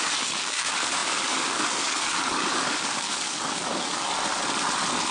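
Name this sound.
hose water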